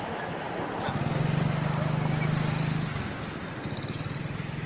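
A small engine running with a low, steady drone. It is loudest for about two seconds near the start, then carries on more faintly, over a steady wash of wind and water noise.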